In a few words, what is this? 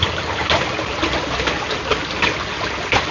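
room tone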